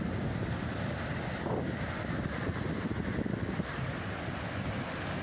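Ocean surf breaking and foam washing through shallow water, with wind buffeting the microphone.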